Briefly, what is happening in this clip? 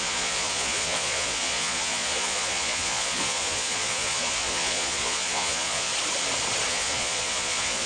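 Small waterfall spilling over rocks into a shallow pool, a steady rush of falling water.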